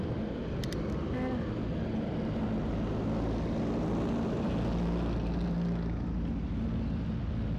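Jeepney engine running close by as it crosses the road, loudest about halfway through.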